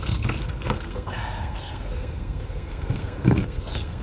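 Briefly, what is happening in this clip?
A few scattered sharp knocks and clicks from a knife and food being handled at a table.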